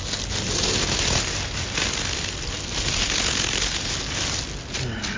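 Handling noise: a jacket sleeve rubbing and rustling against the phone's microphone, with scattered small clicks as the phone is moved.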